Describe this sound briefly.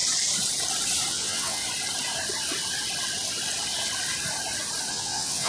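Fast floodwater and a swollen creek rushing steadily over grass and rocks. A few light knocks are heard.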